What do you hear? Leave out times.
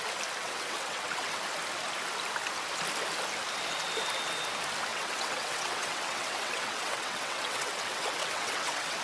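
Running water of a stream, a steady even rush.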